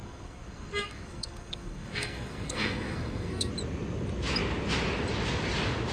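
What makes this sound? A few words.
horn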